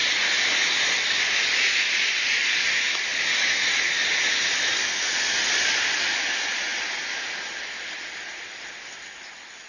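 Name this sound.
high-speed train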